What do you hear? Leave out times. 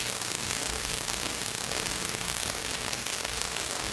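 Steady hiss with a faint hum: the empty sound track of a silent 8mm home movie transferred to DVD, with no recorded sound of its own.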